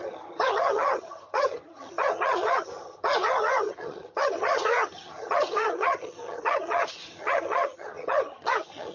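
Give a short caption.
Shepherd-type guard dogs barking repeatedly in fast, continuous volleys.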